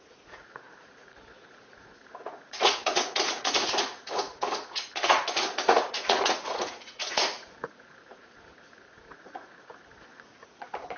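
A dog chewing noisily: a rapid run of sharp crunching clicks that starts about two and a half seconds in and lasts about four and a half seconds, with a few quieter clicks near the end.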